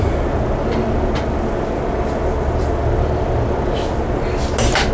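Bosch front-loading washing machine in the wash phase of a 90 °C cotton programme, its drum turning and tumbling wet, sudsy laundry with a steady low churning. A couple of sharp clicks come near the end.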